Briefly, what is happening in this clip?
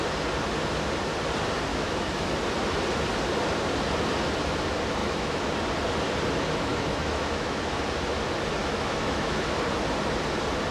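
Heavy surf breaking under hurricane wind: a loud, steady, unbroken roar of wind and waves.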